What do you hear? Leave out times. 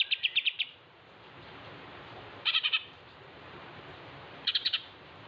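Green leafbird (cucak ijo) singing loud chirps and short whistled phrases.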